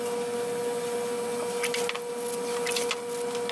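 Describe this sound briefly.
Steady machine hum with a constant mid-pitched tone.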